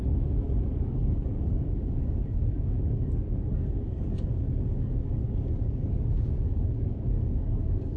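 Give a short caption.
Loud low rumble inside the cabin of an Airbus A350-900 rolling on the runway after landing, with engine and wheel noise together.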